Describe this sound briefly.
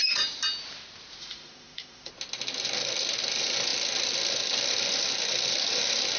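Bicycle crank spun by hand.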